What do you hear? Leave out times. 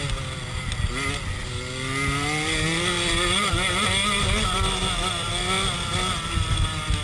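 A small automatic two-stroke motocross bike's engine heard on board as it is raced around a dirt track. Its pitch climbs and falls again and again as the throttle is opened and eased off through corners and jumps. Wind rush and knocks from the rough track are also heard.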